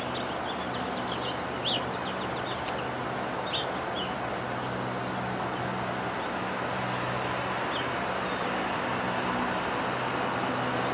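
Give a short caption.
Small birds chirping and trilling outdoors, short high calls scattered throughout, over a steady low hum.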